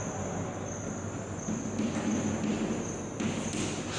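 Chalk scratching and tapping on a blackboard as a word is written, in short strokes, over a faint steady high-pitched whine.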